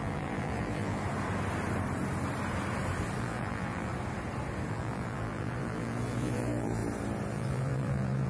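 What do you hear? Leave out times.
Road traffic at night: cars and other motor vehicles pass close by one after another, engine hum and tyre noise swelling and fading as each goes past.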